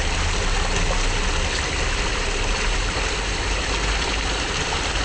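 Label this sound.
ambient noise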